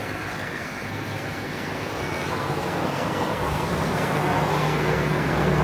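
A motor's low steady drone, growing louder from about halfway through as it draws nearer.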